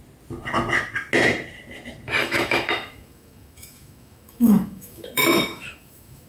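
Metal knife and cake server clinking and scraping against a ceramic cake plate and bowl as a cake is cut and a slice lifted. It comes as a string of separate short clinks, one sharp clink about one and a half seconds in ringing briefly, the loudest pair around the middle.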